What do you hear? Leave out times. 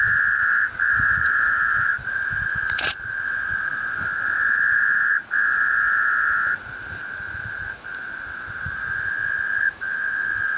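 Frogs calling in a continuous night chorus.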